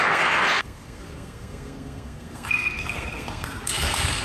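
Crowd noise in a sports hall cuts off suddenly less than a second in. A quieter stretch of a table tennis rally follows: a sharp click about two and a half seconds in with a steady high tone after it, then louder hall noise near the end.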